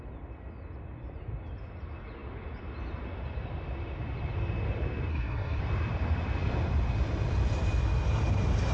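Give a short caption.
Airliner engines at an airport.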